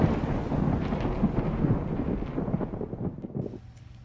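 Deep rolling rumble, like thunder, fading steadily and dying away near the end.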